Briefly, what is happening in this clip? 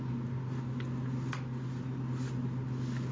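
A steady low machine hum, with a few light clicks and scrapes of a metal spoon spreading thick cheese dip mixture in an aluminium foil pan.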